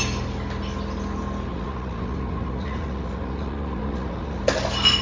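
Uncooked instant cup noodles and unheated water being tipped and shaken out of a paper cup into a glass bowl: a faint rustle at the start, then a short knock with a light ringing about four and a half seconds in. A steady low hum runs underneath.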